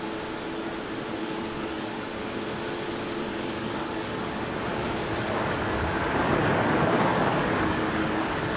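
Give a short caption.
Boeing 777 twin-engine airliner on its landing roll: steady jet engine noise with a low hum.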